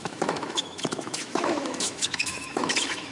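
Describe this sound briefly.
Tennis ball struck back and forth with rackets in a rally.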